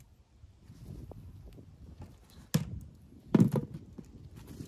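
Rustling handling of a hammer and its rubber-wrapped wooden handle, with two sharp knocks on a wooden tabletop about two and a half and three and a half seconds in.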